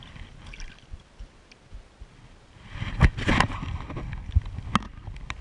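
Shallow water sloshing and gurgling around a hand and a sea bass held in it for release. It grows louder about two and a half seconds in, with a few sharp knocks close to the microphone.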